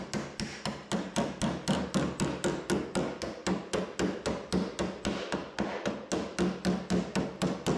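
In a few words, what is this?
body hammer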